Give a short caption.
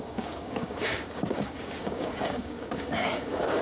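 Scattered rustling and scuffing of branches, leaves and bark as a person shifts position and climbs up in a tree, with a few sharp clicks and knocks.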